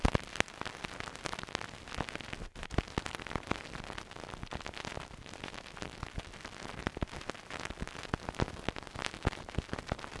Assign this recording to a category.
Sound effects > Objects / House appliances